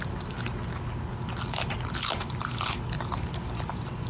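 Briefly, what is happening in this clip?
Dog chewing a raw chicken leg quarter, bone and all: wet gnawing with irregular sharp crunches.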